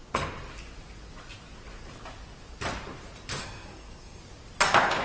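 A pull golf cart's top bag holder being worked off the cart frame: four separate clicks and knocks of metal and plastic parts, the loudest about four and a half seconds in.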